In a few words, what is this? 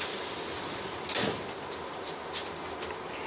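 compressed air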